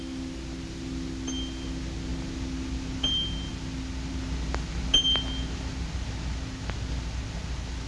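Highest strings of a concert harp plucked: four short, very high pings a second or two apart, the last two the loudest, over a steady low hum.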